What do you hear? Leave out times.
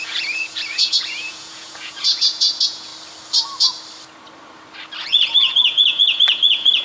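Brown treecreeper calling.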